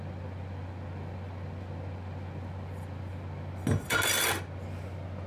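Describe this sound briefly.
A steady low hum.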